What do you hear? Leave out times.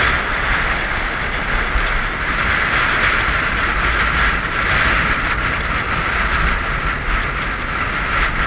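Wind rushing over the microphone of a bicycle descending at speed, a steady hiss with a low rumble underneath.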